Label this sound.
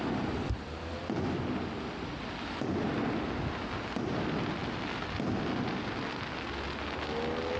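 fireworks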